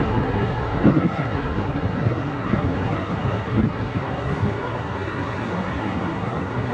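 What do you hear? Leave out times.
Amtrak passenger train cars rolling past on the rails: a steady rumble of wheels on track.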